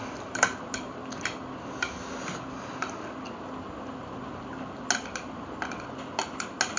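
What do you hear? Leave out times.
Plastic chopsticks clicking and scraping on a ceramic plate as noodles are picked up and eaten, in many short irregular clicks over a faint steady hum.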